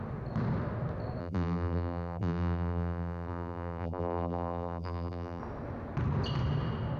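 Basketballs bouncing on a hard gym floor: irregular thuds about once a second, with a few short high squeaks between them.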